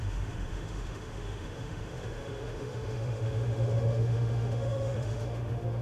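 Low, steady droning hum, joined by a fainter higher tone and swelling slightly about halfway through.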